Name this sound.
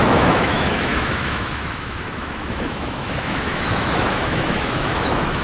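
ocean waves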